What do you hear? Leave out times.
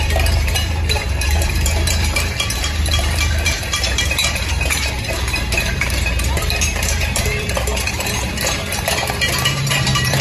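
Continuous clanking and ringing from people lining the street, dense and without pause, over a low steady rumble of cars rolling slowly past.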